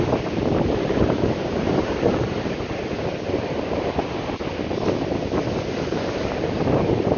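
Heavy surf breaking and washing up a sandy beach, mixed with strong wind buffeting the microphone.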